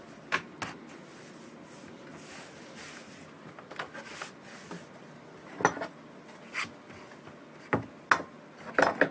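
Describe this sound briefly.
Irregular light clicks, taps and clinks of hand tools being handled at a wooden workpiece, with a few sharper knocks standing out.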